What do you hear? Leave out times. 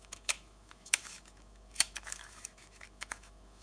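Olympus Trip 500 compact 35mm film camera being worked by hand. First come scattered sharp clicks of its controls.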